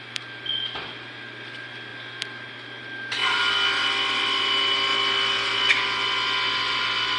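A low steady hum with a few small clicks, then, about three and a half seconds in, a motor-driven machine switches on abruptly and runs steadily with a high whine.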